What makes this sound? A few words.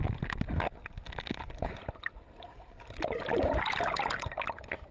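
water splashing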